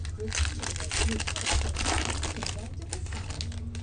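Plastic-foil trading-card pack wrapper being torn open and crinkled by hand: a run of irregular crackling rips.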